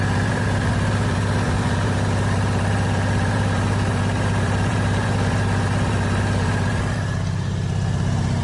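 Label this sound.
engine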